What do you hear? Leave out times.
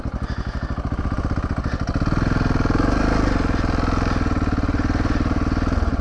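Adventure motorcycle's engine running at low speed over a muddy trail, heard from the bike itself.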